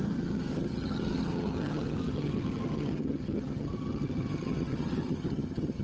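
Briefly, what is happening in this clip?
Kawasaki Ninja 250 parallel-twin engine pulling in gear, heard from the rider's seat.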